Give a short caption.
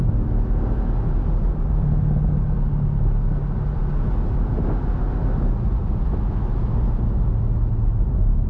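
2020 Porsche 718 Boxster base's turbocharged flat-four engine running on the move.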